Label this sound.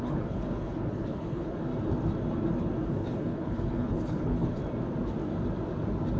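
car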